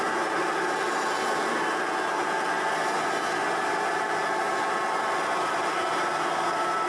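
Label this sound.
wood lathe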